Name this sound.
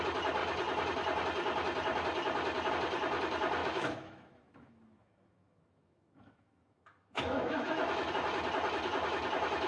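engine starter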